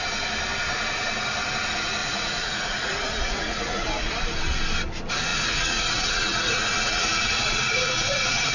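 Compressed-air blow gun hissing steadily into a TVS Ntorq 125 scooter's engine to force the old, flush-blackened engine oil out. The air cuts off for a moment about four and a half seconds in, then resumes.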